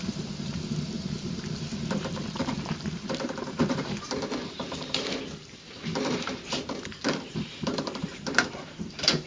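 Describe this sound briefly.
A steady low hum.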